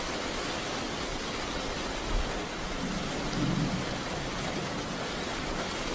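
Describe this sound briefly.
Steady rain falling, with several low rolls of thunder.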